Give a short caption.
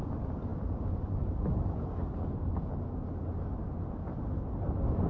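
Wind buffeting the camera microphone as a steady low rumble, with a few faint knocks from handling.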